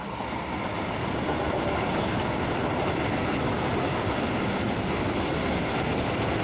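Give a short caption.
A double-deck push-pull passenger train, with a class 146 electric locomotive pushing at the rear, running past at speed.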